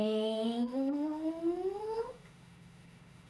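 A woman's voice intoning a long, drawn-out "hang", the breathing cue of a qigong exercise, its pitch rising steadily for about two and a half seconds before it stops.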